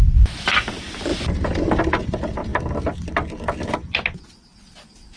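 A cue striking a wooden billiard ball on a mud-built pool table, then a string of separate clicks and knocks as the balls hit each other and roll. The sharpest knock comes about four seconds in. A low rumble cuts off about half a second before the first strike.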